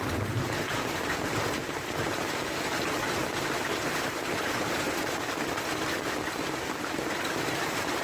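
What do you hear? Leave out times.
Steady rain falling on a plastic tarp roof and wet ground.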